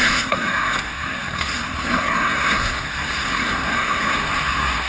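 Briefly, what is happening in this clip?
Dirt bike engine running as the bike rides along a rough dirt trail, heard close from on board, with rushing noise.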